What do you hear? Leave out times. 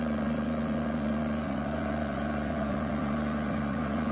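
Intimidator SP7015 stump grinder's engine running steadily.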